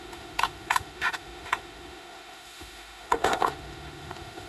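Eating utensils clinking against the iron griddle plate and cookware during a meal: four light metallic taps in the first two seconds, then a quick, louder cluster of three about three and a half seconds in.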